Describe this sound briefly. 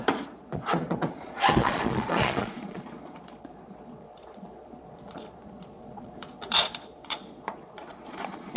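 Scattered small metallic clicks and rattles of bolts and hardware being handled and fitted while a throttle body is mounted onto a TPI intake by hand.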